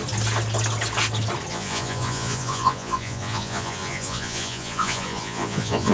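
Lidded pot of clam soup simmering on a wood fire: soft bubbling with many small pops and crackles, and one brief louder sound about five and a half seconds in.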